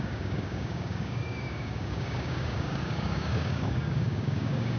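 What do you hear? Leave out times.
City street traffic of motorbikes and cars passing close by.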